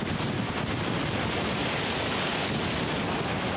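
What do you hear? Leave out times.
Strong wind buffeting the microphone over sea waves breaking against shoreline boulders.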